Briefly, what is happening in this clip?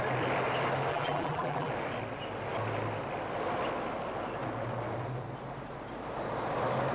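Armoured military vehicle driving by, its engine running with the clatter and rumble of its tracks.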